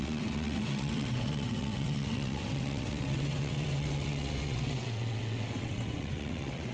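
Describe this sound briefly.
Farm tractor diesel engines running steadily, with the engine note shifting up and down a few times as they work.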